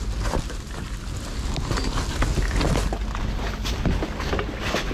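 Irregular knocks and rustling of gear being handled. The loudest knock comes about two and a half seconds in.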